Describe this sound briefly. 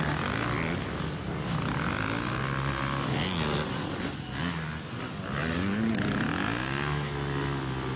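Dirt bike engines revving, their pitch rising and falling with the throttle and sometimes held steady, as the bikes churn through a mud pit.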